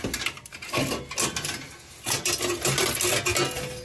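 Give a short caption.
Irregular metallic clicks, scrapes and rattles of a wrench and fittings at a gas boiler's pilot burner assembly, as the pilot gas tubing and thermocouple are loosened and the burner is worked free.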